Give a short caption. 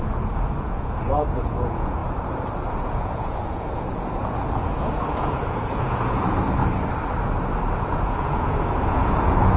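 Outdoor street traffic noise.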